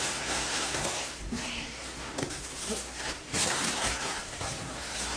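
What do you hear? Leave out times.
Black plastic trash bags rustling and crinkling as styrofoam packing pieces are stuffed into them, with scattered light knocks of the foam.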